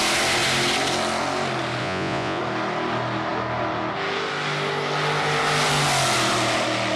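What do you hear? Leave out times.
Twin-turbocharged Chevrolet Silverado engine revving.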